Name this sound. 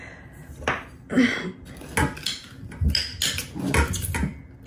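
kitchen utensils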